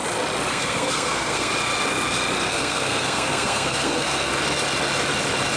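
Small motorcycle engine running steadily while the bike is ridden along, with a constant rush of wind and road noise.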